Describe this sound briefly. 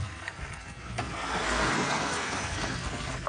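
Soil and rubble pouring and clattering out of a 5-ton dump truck's tipping bed over the low hum of its engine working the hoist.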